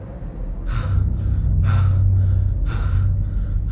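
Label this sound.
breathing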